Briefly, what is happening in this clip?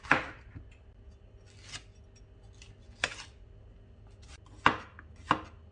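A wide-bladed kitchen knife chopping capsicum on a wooden cutting board: sharp knocks of the blade hitting the board at irregular intervals.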